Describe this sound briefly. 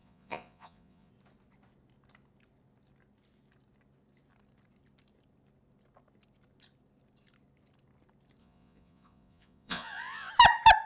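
Mostly quiet, with a faint low hum and a few small clicks and mouth sounds of people eating.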